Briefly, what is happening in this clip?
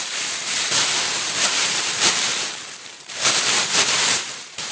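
Hands digging and rummaging through a bed of small white polystyrene foam beads: a dense, continuous crackling rustle, broken by a few brief pauses.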